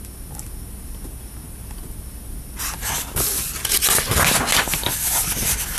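Pages of a hardcover picture book being turned and handled: quiet for the first half, then paper rustling and small clicks of the book being handled from about halfway in.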